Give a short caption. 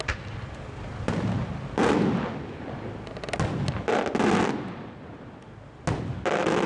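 Aerial firework shells bursting.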